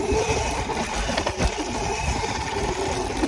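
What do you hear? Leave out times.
Wind rushing over the microphone and tyres rolling over a dirt track as a bike is ridden fast along it, with a faint wavering whine underneath.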